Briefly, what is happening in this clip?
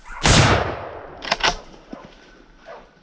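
Hunting dogs barking on a wild boar.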